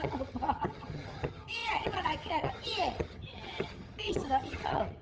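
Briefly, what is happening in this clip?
Several people talking.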